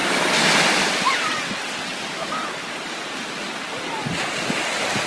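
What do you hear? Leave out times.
Small ocean waves breaking and washing up a sandy beach.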